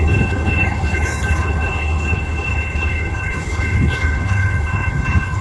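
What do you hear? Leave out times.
ALP45DP locomotive at the rear of an EXO bilevel commuter train rumbling past and moving away, while the level-crossing warning signal sounds steady tones.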